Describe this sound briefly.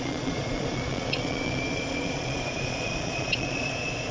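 Wanhao 3D printer's LCD control box beeping and ticking as its control knob is turned and pressed. There are single short beeps.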